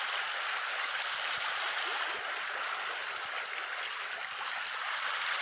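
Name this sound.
stream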